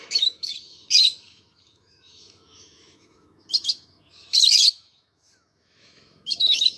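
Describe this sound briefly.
Rosy-faced lovebirds giving short, shrill, high-pitched calls, about a dozen of them in small bouts with quiet gaps between.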